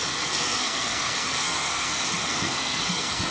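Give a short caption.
Steam locomotive venting steam, a loud hiss that surges and eases several times.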